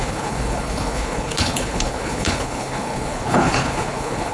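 Three sharp computer keyboard clicks about half a second apart, then a soft rustle, over a faint low hum of room noise.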